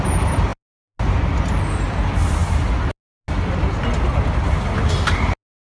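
Low, steady rumble of idling police trucks and street traffic, cut out completely three times for a split second. Just before the end a police car's siren starts with a falling wail.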